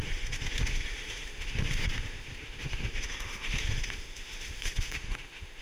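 Mountain bike riding fast down a gravel trail: a steady hiss of the tyres rolling over loose stones and grit, with a low rumble. The bike rattles and knocks sharply over bumps, four times most strongly.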